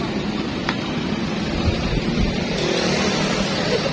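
A motor vehicle engine running steadily close by, with one sharp click about a second in.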